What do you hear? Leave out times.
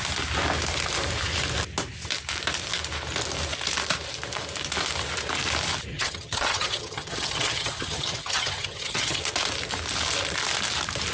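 Blue-dyed and plain white gym chalk blocks crushed and squeezed in bare hands: a dense, continuous crunching and crackling of breaking chalk, with louder snaps scattered through.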